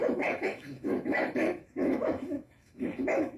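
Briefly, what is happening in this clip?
Puppies barking during a rough play fight.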